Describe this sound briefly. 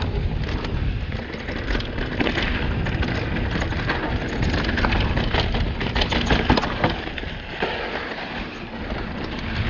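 Mountain bike ride noise from a 2020 Vitus Sommet CRS descending a loose dirt trail: steady wind rumble on the microphone, tyres rolling over gravel and dirt, and frequent clicks and rattles from the bike over rough ground.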